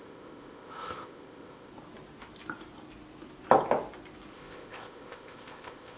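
A wooden soup bowl set down on a tabletop with a single hollow knock just under three and a half seconds in. A few soft clicks and handling sounds come before it.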